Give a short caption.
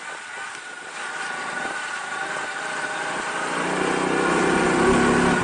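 Alfa moped's single-cylinder four-stroke engine running under way on a dirt track, its note rising and falling with the throttle.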